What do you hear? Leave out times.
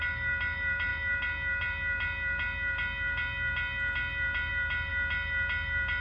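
Diesel-hauled push-pull commuter train approaching on the track.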